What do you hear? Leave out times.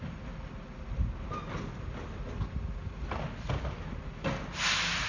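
Automated side-loader garbage truck working along a street: its engine running steadily while the arm lifts and empties carts, with repeated sharp knocks and bangs of carts and arm.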